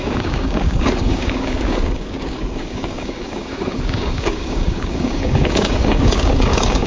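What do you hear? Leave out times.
Mountain bike riding down a rough dirt trail: tyres rumbling over the ground and the bike rattling and clicking over bumps, with wind noise on the microphone.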